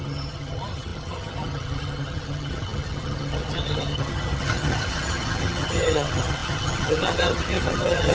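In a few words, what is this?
bus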